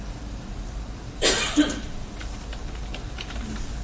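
A single loud cough about one and a half seconds in, followed by soft computer-keyboard keystrokes, over a steady low electrical hum.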